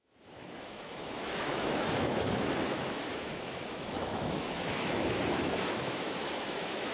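Ocean surf: waves washing in, rising from silence and swelling twice, a few seconds apart.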